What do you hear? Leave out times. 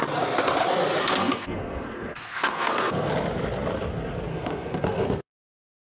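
Skateboard wheels rolling on pavement, broken by repeated sharp clacks and slams as the board hits the launch ramp and the ground during attempts and bails.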